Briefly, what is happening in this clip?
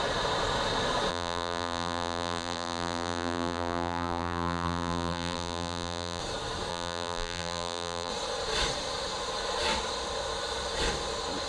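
Rebuilt Bulleid Pacific steam locomotive with steam hissing steadily.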